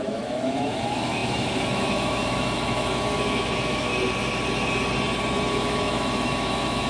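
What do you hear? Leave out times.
A few sharp clicks.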